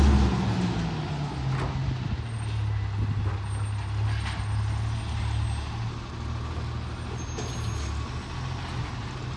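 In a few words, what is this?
garbage truck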